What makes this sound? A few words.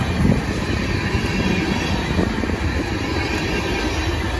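freight train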